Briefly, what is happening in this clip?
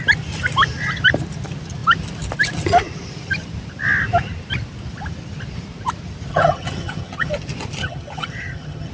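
Grey francolins giving faint, scattered short chirping calls, with soft clicks as they peck and dig at the dry soil.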